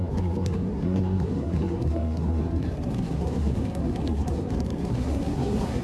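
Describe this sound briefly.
Steady engine and road hum heard inside the cabin of a moving car, a low even drone with a few faint ticks.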